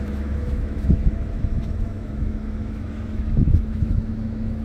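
A vehicle engine running steadily, a low even hum, with wind rumbling on the microphone and two brief bumps, about a second in and again about three and a half seconds in.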